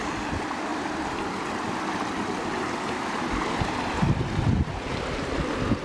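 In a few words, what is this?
flowing water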